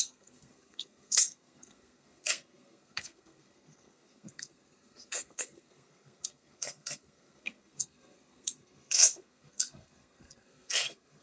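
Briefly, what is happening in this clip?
Snails in curry being sucked out of their shells and eaten.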